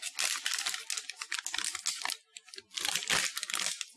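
Plastic candy wrappers crinkling as the packets are handled, in several short bursts with pauses between them.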